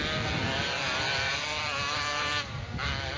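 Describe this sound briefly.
250cc racing motorcycle engines revving hard, the pitch climbing and dropping over and over as the bikes accelerate, shift and pass.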